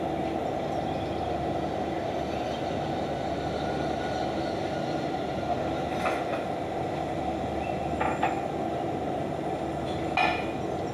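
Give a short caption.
A steady hum with one constant tone running through it, broken by a few sharp clicks.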